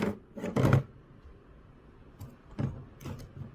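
Metal hydraulic cylinder piston handled and set down on a metal workbench: a few clunks and knocks, the loudest about half a second in, with lighter knocks and some rubbing as it is wiped with a cotton rag near the end.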